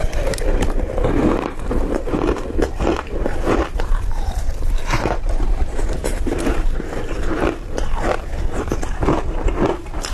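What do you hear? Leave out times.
Packed shaved ice coated in matcha and milk powder being bitten and chewed: a continuous run of crisp crunches.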